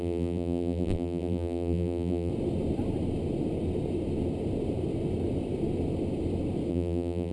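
Steady cockpit noise of a Beechcraft King Air's twin Pratt & Whitney PT6A turboprop engines running on the ground, with a low steady hum under it. A single sharp click sounds about half a second in.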